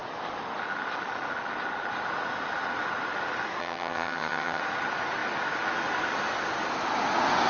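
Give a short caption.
Outdoor vehicle noise: a steady hum with a thin high whine.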